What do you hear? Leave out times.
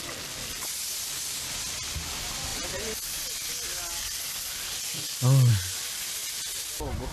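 Whole fish frying in oil on a flat steel griddle, a steady sizzling hiss.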